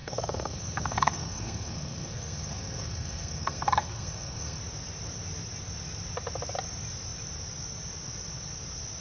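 Steady shrill chorus of evening insects, crickets, with three short rolling calls from cranes flying overhead, about a second in, at four seconds and near six and a half seconds. A second, higher insect buzz joins near the end.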